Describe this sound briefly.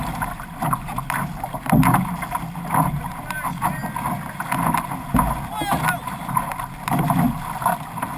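Water splashing and sloshing against an outrigger canoe's hull and ama as it is paddled through chop, with irregular loud surges of spray.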